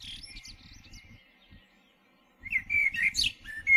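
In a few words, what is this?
songbird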